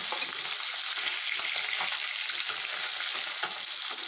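Small whole fish frying in hot mustard oil in a kadhai: a steady sizzle and crackle, with a steel spatula scraping the pan as the fish are turned over.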